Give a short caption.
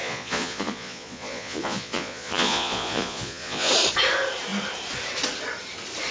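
Scuffling, shuffling feet and occasional bumps of people play-fighting on a garage floor, with faint voices.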